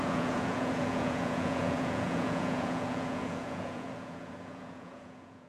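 Steady mechanical hum of powered shop machinery, with a constant low tone under a noisy hiss, fading away over the last three seconds.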